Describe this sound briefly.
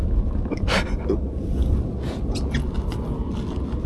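Low, steady rumble of a small fishing boat at sea, with scattered light knocks, clicks and scrapes on deck.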